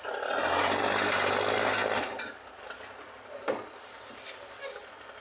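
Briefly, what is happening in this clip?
Loaded log truck's engine on a steep climb.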